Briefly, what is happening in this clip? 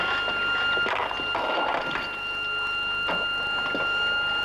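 Clicks and clunks of a pilot's harness buckles and cockpit fittings as he straps into a military jet, over a steady high-pitched whine.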